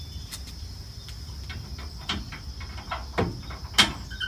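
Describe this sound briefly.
Metal clinks and rattles of a steel hitch pin being fitted through a heavy steel hitch extension in a truck's receiver.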